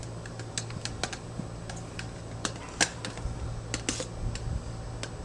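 A spoon tapping and scraping against a plastic blender jar as thick banana whip is worked out of it: irregular light clicks, over the steady low hum of air conditioners.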